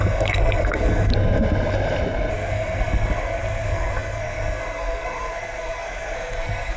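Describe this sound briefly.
Water splashing and gurgling around a waterproof-housed GoPro Hero 3 as it is dunked at the lake surface and pushed underwater.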